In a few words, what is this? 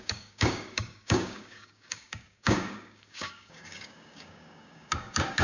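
hammer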